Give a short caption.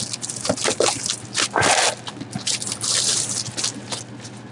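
Plastic shrink wrap torn and crinkled off a cardboard hobby box, in irregular crackling tears with a few sharp clicks as the box is handled.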